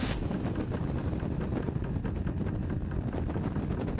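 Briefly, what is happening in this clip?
On-board sound of a BMW R 1200 GS LC boxer-twin motorcycle ridden along at speed: wind rushing over the microphone mixed with the engine running.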